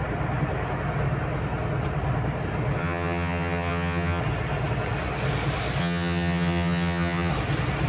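Truck engine running steadily under way, with road noise heard from inside the cab. A higher hiss joins about five and a half seconds in.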